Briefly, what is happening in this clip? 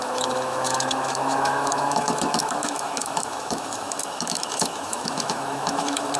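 Great tit pecking and tapping at seed in a bird feeder.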